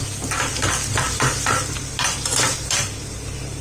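Steel spoon stirring a tadka of mustard seeds, cumin, curry leaves and a dried red chilli in hot oil in a small tadka pan: a run of clinks and scrapes against the pan over a faint sizzle. The stirring stops about three seconds in, leaving the sizzle.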